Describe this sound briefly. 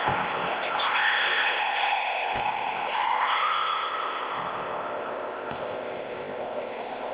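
Volleyball strikes and thuds ringing out in a reverberant gymnasium, a few separate hits over the rally, under a steady din of overlapping players' shouts and spectators' voices.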